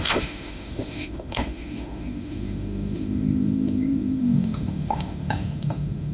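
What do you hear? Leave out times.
Several sharp clicks and taps from handling the rod and reel.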